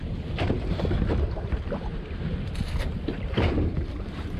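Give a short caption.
Wind buffeting the microphone aboard a small fishing boat, a steady low rumble, with scattered knocks and clatter throughout.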